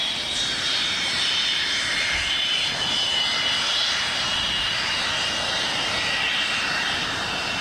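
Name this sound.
jet engine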